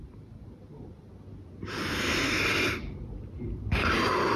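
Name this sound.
breathing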